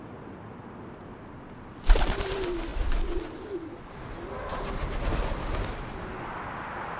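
Pigeons cooing, with a sudden flurry of wing flapping as they take off about one and a half seconds in and a second burst of flapping a little later, over a low steady background noise.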